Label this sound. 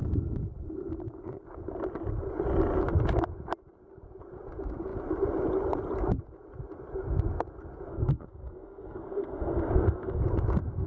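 stream water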